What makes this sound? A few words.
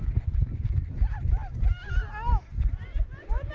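whistle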